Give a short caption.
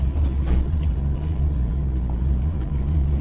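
Alexander Dennis Enviro400 Hybrid double-decker bus heard from inside the saloon while moving: a steady low hum of the diesel-electric hybrid drivetrain mixed with road noise.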